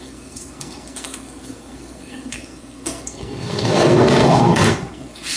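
Light clicks and taps of a metal fork against a frying pan and plate, then a louder rustling scrape lasting about a second, about three and a half seconds in.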